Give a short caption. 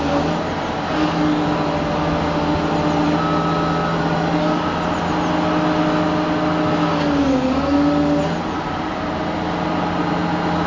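Liebherr R954 Litronic tracked excavator's diesel engine running steadily.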